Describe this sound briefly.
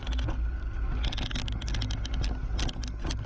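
Mountain bike riding fast down a dirt singletrack: heavy wind rumble on the action-camera microphone, with tyre noise on the dirt and a constant stream of clicks and rattles from the bike over the rough ground.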